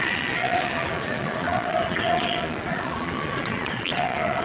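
Birds calling over a steady outdoor hiss: several short, low, dove-like calls and a few brief high chirps, with a few faint clicks scattered through.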